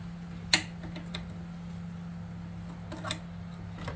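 A few light metallic clicks as side cutters grip and bend the end of a disc brake pad retaining pin at the caliper. The loudest click comes about a second in and the others are fainter, over a steady low hum.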